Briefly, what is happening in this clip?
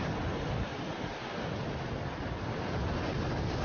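Rough sea surf surging and breaking over rocks, with strong wind buffeting the microphone as a low rumble.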